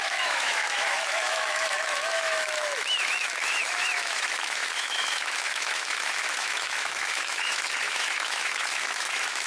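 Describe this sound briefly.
Audience applauding, with voices calling out and cheering over the clapping.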